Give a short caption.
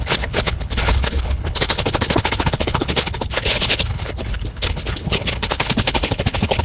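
A long-handled metal hoe chopping into soil and weeds: repeated sharp strikes with scraping, coming in irregular clusters.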